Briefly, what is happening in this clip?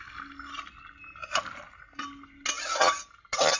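Parboiled giant taro and potato pieces with their hot water tipped from a kadai into a plastic colander, draining off the salted parboiling water.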